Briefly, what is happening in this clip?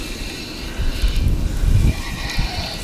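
Gusty wind buffeting the microphone in uneven low rumbles.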